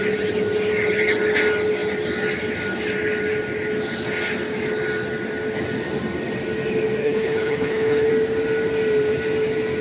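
Airliner turbofan engines running on the runway: a steady whine over a continuous rushing noise, swelling a little about eight seconds in.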